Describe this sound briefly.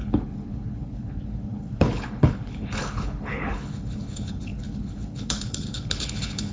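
Light clicks and scratching as small hobby tools and model parts are handled on a workbench, a few sharper taps among them, over a steady low hum.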